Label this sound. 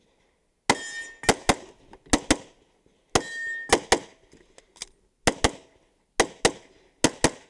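pistol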